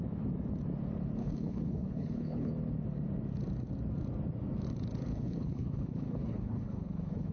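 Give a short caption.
Vespa GTV 300 scooter's single-cylinder engine running under way over a steady low rush, its pitch drifting up and down with the throttle.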